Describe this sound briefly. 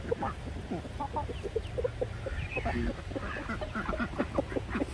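Backyard poultry (chickens and ducks) calling.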